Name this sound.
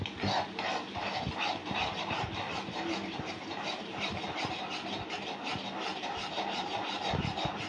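stirring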